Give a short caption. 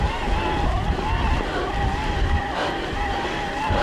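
Mountain bike rolling over a wet gravel track: tyre rumble and rattle, with wind on the camera microphone and a thin, wavering whine held steady throughout.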